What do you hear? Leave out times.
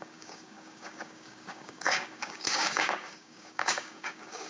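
French bulldog puppy gnawing a chew stick: irregular crunching and clicking of teeth on the stick, coming in bunches with pauses between, over a faint steady hum.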